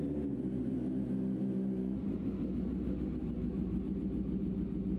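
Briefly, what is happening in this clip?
Honda CBR954RR's inline-four engine running.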